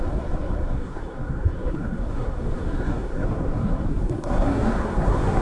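Strong wind buffeting the microphone, a loud low rumble throughout. A steady engine hum joins about four and a half seconds in.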